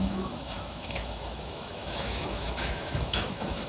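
Chalk writing on a chalkboard: a short scratching stroke and a few light taps as characters are written.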